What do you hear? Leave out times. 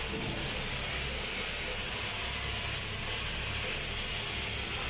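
Hand-held sparkler burning with a steady fizzing hiss, broken by a few brief crackles.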